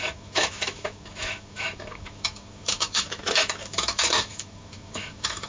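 Scissors snipping off the leftover overhang at the rear edge of a carbon-fibre model glider wing: a series of sharp, irregular snips, loudest about two and a half to four seconds in.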